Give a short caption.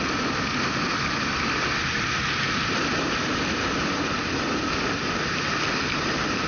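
Motorcycle under way at a steady speed: engine running with road and wind noise, holding level with no gear changes or revving.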